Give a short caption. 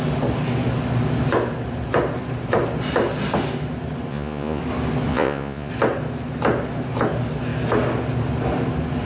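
Large kitchen knife cutting raw potatoes into fry sticks, its blade knocking on a plastic cutting board: scattered single knocks.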